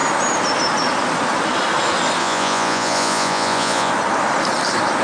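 Steady open-air background noise with faint, short, high bird chirps now and then.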